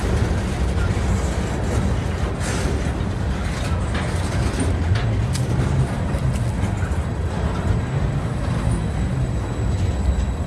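Freight train of covered hopper cars rolling past, a steady rumble of steel wheels on the rails with a few short knocks.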